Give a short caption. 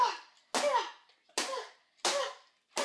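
A child's short, repeated vocal cries with each swing of a plastic toy lightsaber, about a dozen evenly spaced, each falling in pitch.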